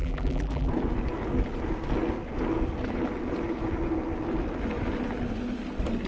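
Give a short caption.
Mountain bike riding fast along a dirt singletrack: wind buffeting the camera microphone, knobby tyres rolling over dirt, and the bike rattling and knocking over bumps.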